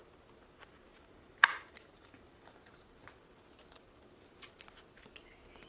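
Clear plastic binder pocket pages and photocards being handled: light scattered taps and rustles, with one sharper plastic click about one and a half seconds in and a few more taps near the end.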